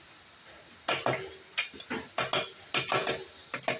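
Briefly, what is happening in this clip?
Sharp metallic clicks and light knocks from parts being handled and seated in a bare Volkswagen engine crankcase half.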